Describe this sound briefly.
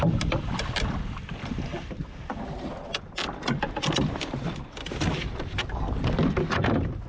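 Wind buffeting the microphone and water splashing and sloshing along the hull of a Sunfish sailboat in shallow water.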